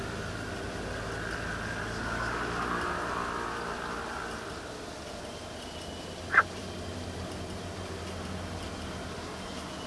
Frog at the Comma Restaurant - Frog at the Comma Restaurant, XienDian Town
XienDian Town is in the south of Taipei City. This restaurant is away from the final station of MRT XienDian line.
Xindian District, New Taipei City, Taiwan